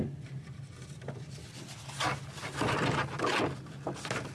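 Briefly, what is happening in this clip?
Sheets of paper rustling and scraping against cardboard as they are handled and pressed down, in scattered bursts with a few sharp clicks, over a steady low hum.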